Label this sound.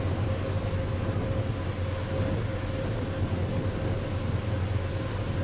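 boat engine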